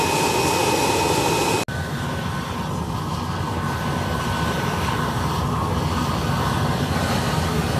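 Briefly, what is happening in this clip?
Gas burner firing, a loud, steady, jet-like roar of the flame.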